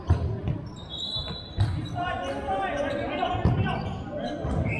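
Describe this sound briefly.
Indoor futsal game in a large, echoing sports hall with a wooden floor: repeated ball kicks and bounces, distant player shouts and chatter, and a few brief high squeaks.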